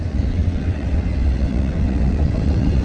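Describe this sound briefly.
CN freight train rolling past at track side: a steady, loud rumble of steel wheels on the rails as the cars go by.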